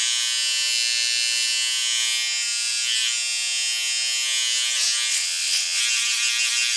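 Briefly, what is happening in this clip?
Portable electric shaver running.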